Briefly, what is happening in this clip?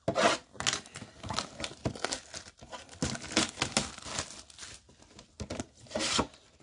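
Cardboard card boxes and their packaging being handled: a run of irregular rubbing and scraping strokes as boxes are slid across each other and a sealed box is worked open.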